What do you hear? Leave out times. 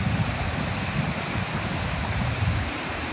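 A shallow mountain creek runs steadily over and between stones, splashing through gaps in a low rock line.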